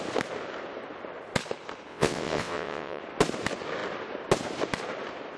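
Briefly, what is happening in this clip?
Tropic TB408 'Revolution' 150-shot firework battery (cake) firing shot after shot.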